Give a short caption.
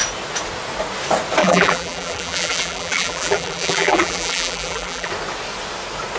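Scattered clinks and clatters of small hard objects being handled, at irregular times.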